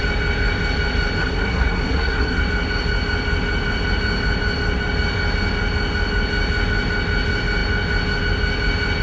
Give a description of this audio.
Norfolk-Southern Engine #3471 at idle on the tracks in front of the train station in Gainesville, Ga